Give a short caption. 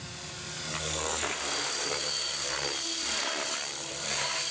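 Outrage Fusion 50 electric RC helicopter flying 3D aerobatics: rotor blades beating and electric motor whining, with repeated surges as the blade pitch changes.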